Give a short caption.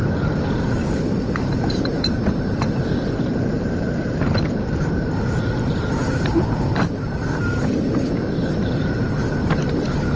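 JCB 4CX backhoe loader's diesel engine running steadily under load as the backhoe arm digs and dumps soil, with a thin steady whine above it. Occasional sharp knocks come from the arm and bucket.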